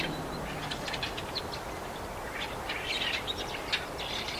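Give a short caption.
Many small birds chirping and calling at once in quick, short notes, from a mixed flock of sparrows and blackbirds feeding on the ground.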